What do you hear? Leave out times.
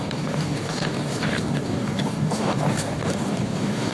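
Puppy gnawing at a leather boot's laces and denim jeans: scattered soft clicks, scrapes and rustles.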